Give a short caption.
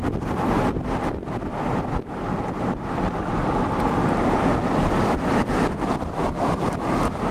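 Loud wind rushing and buffeting against a camcorder's microphone, rising and falling in gusts.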